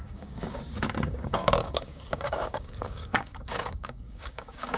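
Plastic underbody cover and its small nuts being worked off by hand: irregular clicks, knocks and scraping of hard plastic, with a low rumble underneath.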